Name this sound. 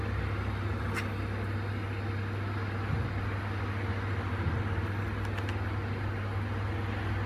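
mobile phone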